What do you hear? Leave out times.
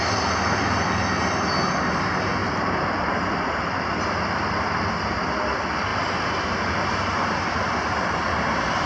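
Loaded coal train's hopper cars rolling away along curving track, wheels squealing over a steady rail rumble.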